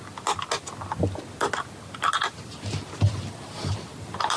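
Sharp plastic clicks and taps from the covers of a Berker light switch and room thermostat being handled and taken off the wall; about half a dozen clicks, some in quick pairs.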